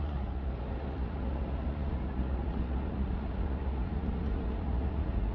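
The large car ferry Ferry Kyoto's propellers churning the water: a steady low rumble with a faint hum over it. The deepest part of the rumble eases a little about half a second in.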